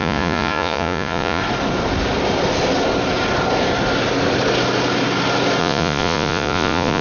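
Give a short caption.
Iowa Interstate diesel freight locomotives pass over a road grade crossing, their engines running and wheels clacking over the rails. A train horn sounds as a held chord over the rumble.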